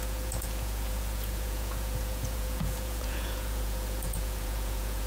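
Computer mouse clicks, two quick pairs about four seconds apart, over a steady low electrical hum.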